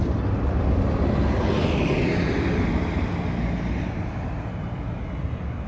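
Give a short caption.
A motor vehicle passing on a street over a steady background of city traffic.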